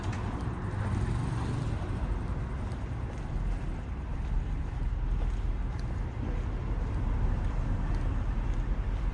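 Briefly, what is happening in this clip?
Street traffic.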